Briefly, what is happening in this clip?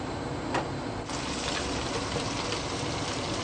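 Blended peanut paste sizzling and crackling in hot oil in a pan as it is scraped in from a blender jug.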